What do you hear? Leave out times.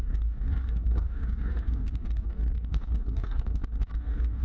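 Mountain bike rolling over dirt singletrack, heard through a handlebar-mounted camera: a loud, steady low rumble of wind and tyre noise, with frequent small clicks and rattles as the bike goes over bumps.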